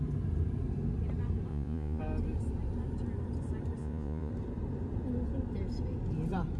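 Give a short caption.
Steady low rumble of road and engine noise inside a moving car's cabin, with a few faint voices now and then.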